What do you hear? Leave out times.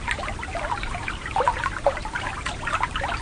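Shallow water lapping and trickling at the water's edge: a continuous patter of small splashes and gurgles.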